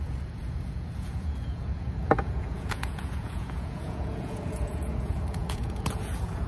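A collard green plant being cut with a knife and pulled up by the root: several sharp snaps and clicks of stalk and leaves over a steady low rumble.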